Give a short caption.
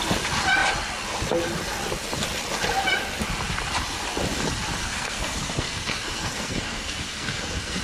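Mountain bike running down a dirt trail, heard from a camera on the bike or rider: steady wind rush on the microphone, tyres on dirt and the bike rattling over bumps, with a few short high squeals.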